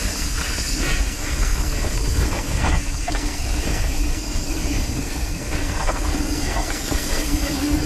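Nukeproof Scout 275 hardtail mountain bike riding a dirt trail at speed: wind rushing over the microphone and tyre noise, with scattered knocks and rattles from the bike over rough ground.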